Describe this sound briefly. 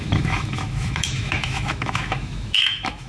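A plastic bag of frozen mixed berries being handled and pulled open, crinkling in two long stretches.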